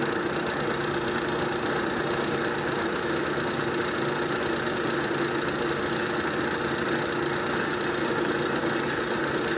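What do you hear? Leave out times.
Drill press running steadily as its bit bores slowly into a turned wooden handle, held freehand on the table.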